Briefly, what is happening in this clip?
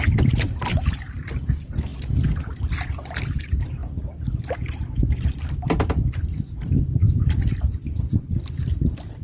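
Small waves lapping and sloshing against the hull of a small outrigger boat.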